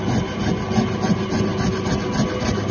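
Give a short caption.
Carrots being grated on a hand grater.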